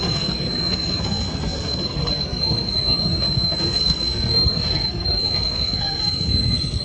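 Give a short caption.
SEPTA Kawasaki B-IV subway cars rolling past: a steady low rumble of wheels on rail with a thin, unbroken high-pitched wheel squeal over it.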